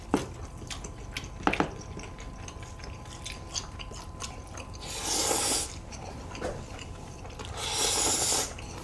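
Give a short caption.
Noodles slurped in four long sucks, with short sharp clicks of bites and chopsticks on bowls in between.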